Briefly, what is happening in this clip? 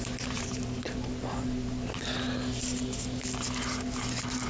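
Close-up crinkling and crackling of handled material, a dense run of small irregular clicks and rustles, over a steady low hum.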